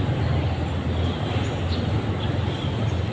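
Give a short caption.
Open-air ambience: a steady low rumble of distant traffic or machinery.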